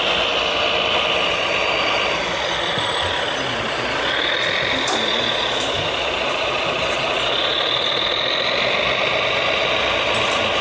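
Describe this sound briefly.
Radio-controlled model trucks' electric motors and gearboxes whining, the pitch rising and falling as they speed up and slow down.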